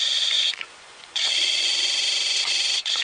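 A camera's zoom motor whines as the lens zooms out. It runs in two stretches, a short one and then, after a brief pause, a longer one, with a few faint clicks.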